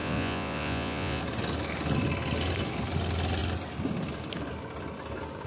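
Tractor-mounted mini combine harvester running while cutting mustard: the tractor's diesel engine hums steadily under the clatter of the header and threshing gear, easing a little about three and a half seconds in.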